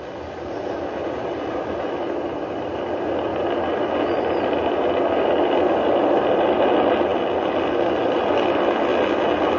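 Rocket engine noise from a Delta IV Heavy's three RS-68A engines just after liftoff, heard from a distance. It is a steady, noisy rumble that grows steadily louder as the rocket climbs.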